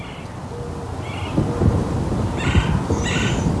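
Birds calling: a low, soft hooting note repeated about four times, with several short higher calls between, over a steady low rumble.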